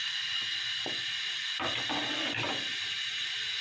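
Metal ladle stirring milk and rice in a steel pan, knocking and scraping against the pan a few times over a steady hiss, as the rice and milk for kheer cook on low heat.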